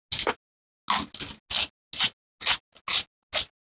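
A person chewing crisp raw vegetables: a run of short crunches, a little more than two a second.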